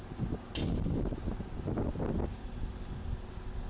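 Wind buffeting the microphone as a loud, uneven low rumble, with one short sharp click or scrape about three-quarters of a second in.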